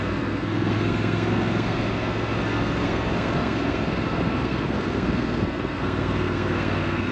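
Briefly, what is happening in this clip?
Triumph Scrambler 1200 XC's 1200 cc parallel-twin engine running on the move, its pitch climbing and dropping in steps as the rider works the throttle and changes gear.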